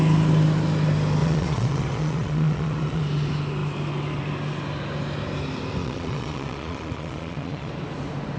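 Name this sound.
vehicle engine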